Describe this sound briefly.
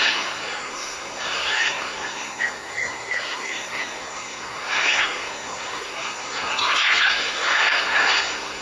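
Forest ambience of wild birds calling and chirping again and again, with a few short gliding chirps.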